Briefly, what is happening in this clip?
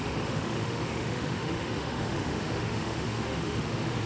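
A waterfall and the white water at its foot give a steady, loud rushing noise that does not change.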